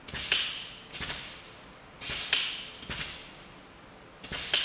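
Hydraulic pump being worked in strokes, about six short rushing strokes in pairs, loading a bolt in a thread insert as the pressure climbs past 8,000 psi.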